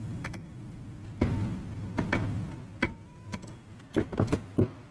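Sharp plastic clicks and taps of a small white wire connector being handled and pushed into its socket on a TV power supply board: a few scattered clicks, then three in quick succession near the end.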